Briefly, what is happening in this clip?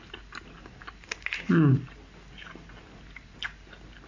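Close-up chewing of moist spicy bean curd chips, with a few sharp clicks.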